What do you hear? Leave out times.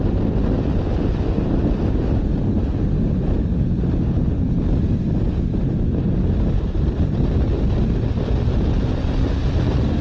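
KTM 1290 Super Duke's V-twin engine running under way, heavily buffeted by wind noise on the microphone.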